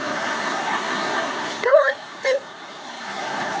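Small sea waves breaking and washing up a shingle beach. The surf swells over the first two seconds, then drops away as the wave runs back. Two short voice calls come about two seconds in, and a laugh comes at the end.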